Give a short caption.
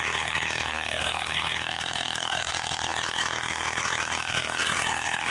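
Farmtrac tractor's diesel engine running under load as it pulls in a tractor tug-of-war: a steady, loud low drone.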